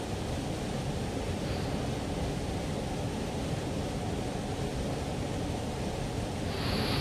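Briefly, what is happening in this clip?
Steady rushing of a mountain stream's waterfall, running high and swollen after a typhoon: a loud, deep, even rush of falling water.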